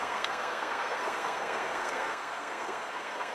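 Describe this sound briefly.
Steady rush of running water.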